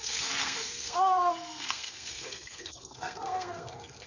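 Bucket of ice water splashing down over a seated man for about two seconds. About a second in he lets out a loud cry, and near the end a shorter, fainter vocal sound as he laughs.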